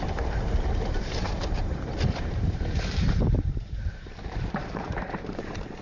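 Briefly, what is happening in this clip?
Mountain bike rolling fast down a dirt forest trail: dense wind buffeting on the camera microphone over tyre rumble and the rattle and knocks of the bike over bumps.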